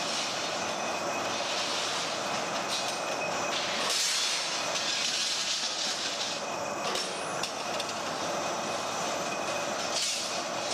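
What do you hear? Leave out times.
Heavy rebar-processing machine running in a factory: a steady, loud mechanical clatter and hum, with a few sharper knocks now and then.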